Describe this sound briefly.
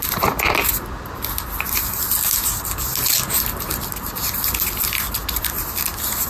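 Foil wrapper of a Kinder Überraschung Maxi chocolate egg crinkling and tearing as fingers handle it and peel it open: quiet, crisp crackles in irregular spells with short pauses.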